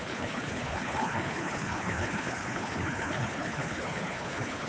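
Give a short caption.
Floodwater pouring over a dam spillway and churning through the rapids below: steady rushing water.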